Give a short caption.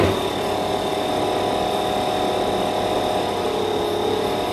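Small motor of a restored rechargeable electric fan running with a steady hum, its pitch shifting slightly now and then.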